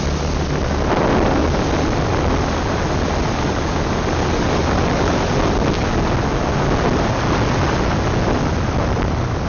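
Wind buffeting the microphone of a helmet-mounted Xiaomi Yi action camera while riding along a road at speed: a loud, steady rushing noise with a low steady hum underneath.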